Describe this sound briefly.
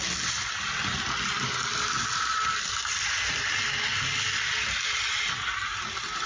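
Kato 2-8-2 model steam locomotive with a Kato mechanism running smoothly around the track: a steady whir of the small motor and gears with a light wheel-on-rail rattle. It swells and fades as the engine comes closer and moves away.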